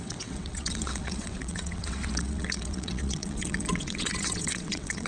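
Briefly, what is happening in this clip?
Cheese-sauced penne being tipped from a bowl into a ceramic baking dish: faint, scattered wet plops and squelches as the saucy pasta slides in.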